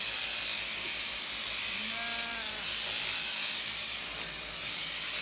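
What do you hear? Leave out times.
Sheep-shearing handpiece running steadily through a sheep's fleece, a high buzzing hiss.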